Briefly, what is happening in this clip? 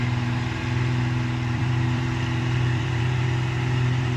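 A Nissan trailer truck's diesel engine running at steady, even revs, a continuous low drone.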